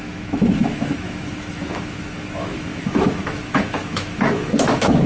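A series of dull knocks and thumps, about six spread over the few seconds, the loudest near the end, over a steady faint hum.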